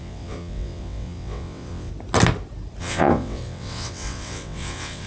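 Two sharp knocks or clicks about a second apart, the second with a brief ring, amid faint rustling.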